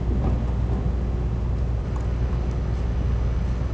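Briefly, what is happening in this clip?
Steady low rumble with a faint, constant mechanical hum, and a few faint ticks over it.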